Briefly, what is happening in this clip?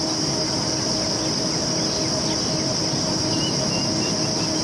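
Insects buzzing steadily at a high pitch, over a faint steady low hum.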